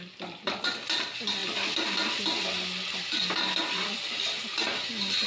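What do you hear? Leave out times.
Sliced onions and green chillies frying in oil and butter in an aluminium pressure cooker, sizzling, while a metal slotted spatula scrapes and clinks against the pot in repeated strokes.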